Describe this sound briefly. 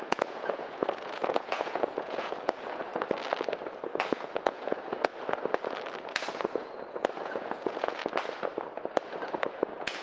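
Fireworks and firecrackers going off all around in a dense, unbroken crackle of bangs and pops.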